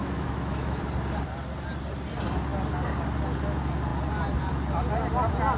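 Street sound of vehicle traffic: a steady low engine hum, with people talking, their voices louder near the end.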